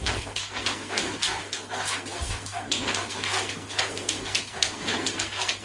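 A small terrier's claws clicking on a tiled floor as it moves about, heard as faint, quick, irregular ticking.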